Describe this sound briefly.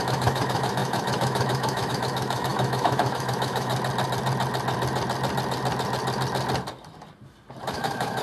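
Brother electric sewing machine fitted with a walking foot, stitching a hem through thick handwoven towel cloth with a fast, even stitching rhythm. It runs in three spells.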